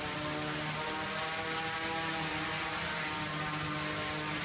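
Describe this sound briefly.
Small quadcopter's four motors and propellers buzzing steadily as it hovers and flies, the pitch of the whine wavering up and down as the throttle is adjusted.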